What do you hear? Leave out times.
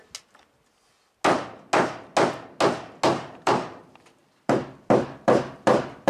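Hammer pounding on a timber post.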